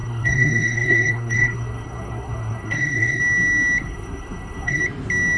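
ANENG Q1 multimeter's continuity beeper giving a steady high beep five times, some long and some short blips, as the probe makes and breaks contact across a capacitor. The meter reads close to zero ohms: the capacitor is shorted.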